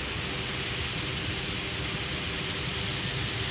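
Automatic car wash spraying water and working over the car: a steady, dense hiss with a low machine rumble underneath.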